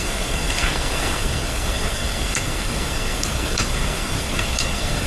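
A few faint, isolated computer mouse clicks over near-silent room tone.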